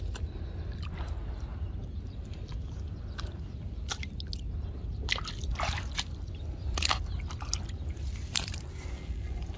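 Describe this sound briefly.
Water sloshing and splashing in irregular bursts, about nine in all, over a steady low rumble.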